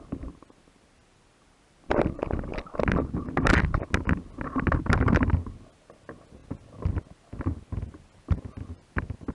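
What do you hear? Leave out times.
Underwater handling noise from a speargun-mounted camera.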